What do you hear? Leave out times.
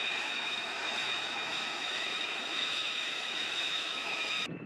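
Taxiing F-35's jet engine running with a steady whine of several high tones over a rushing roar.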